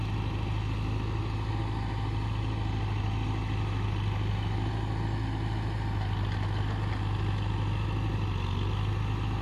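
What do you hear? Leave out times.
Case 580D backhoe loader's diesel engine running steadily with a deep drone while the operator works the backhoe arm.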